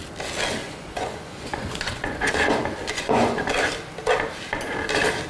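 Couscous grains being scooped by hand from a bowl and dropped into the steamer basket of a couscoussier: soft irregular rustling and light clicks, with one sharper knock about three seconds in.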